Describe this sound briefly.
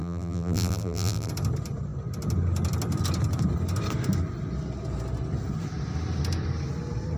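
The open back of a jeep-type vehicle under way: a steady low engine and road rumble, a faint whine that rises and falls, and frequent rattles and clicks from the body and metal frame.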